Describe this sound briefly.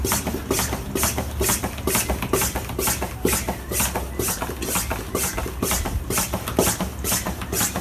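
Hand floor pump inflating a 29-inch mountain bike tyre.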